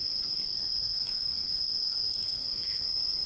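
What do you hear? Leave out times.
A steady, unbroken high-pitched chorus of night insects, like crickets, with a few faint clicks.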